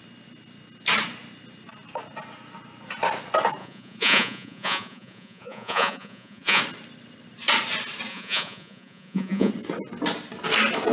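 Pennies set down one at a time onto a folded paper bridge and onto each other, each landing as a sharp metallic clink, roughly one a second. Near the end, a cluster of softer rustles and clicks as the paper bridge and coins are handled.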